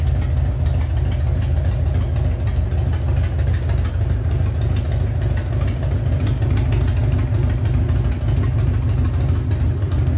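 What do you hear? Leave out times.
Harley-Davidson Evolution V-twin of a 1994 Heritage Softail Nostalgia, carbureted, idling steadily through Samson exhaust pipes.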